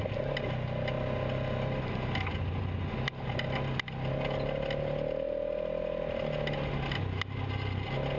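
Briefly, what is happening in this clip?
Polaris RZR XP 900 side-by-side's twin-cylinder engine running steadily under way, with frequent rattles and knocks as the machine jolts over a rocky dirt trail.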